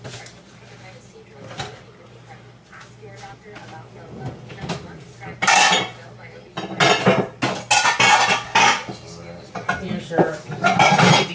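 Kitchenware and utensils clattering as they are handled on a countertop. It starts with a few faint clicks, and from about halfway through it turns into a busy run of sharp clinks and knocks.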